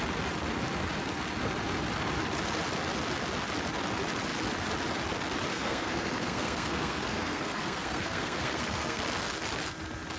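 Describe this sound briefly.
Wind rushing hard over the microphone of a motorcycle riding at speed, drowning out most else.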